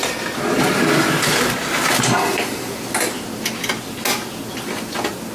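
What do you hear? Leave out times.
Irregular small metal clicks and taps as Allen keys and screws are picked up and worked on a 3D printer's frame during assembly.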